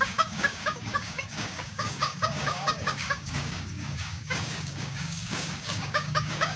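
Bantam chickens clucking in quick runs of short notes, mostly in the first half and again near the end, over a steady low hum.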